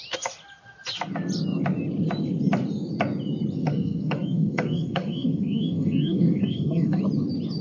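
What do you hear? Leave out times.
Knife chopping onion on a wooden cutting board, a quick run of sharp chops, with small birds chirping.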